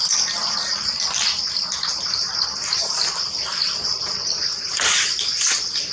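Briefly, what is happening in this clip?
A steady, high-pitched insect chorus, with a few short sharp sounds over it.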